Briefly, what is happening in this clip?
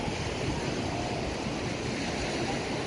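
Small waves washing onto a sandy shore with steady wind noise on the microphone: an even, unbroken hiss of surf and wind.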